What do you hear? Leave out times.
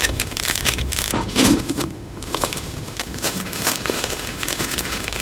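Hands squeezing and pressing slime, making dense runs of crackling, popping clicks.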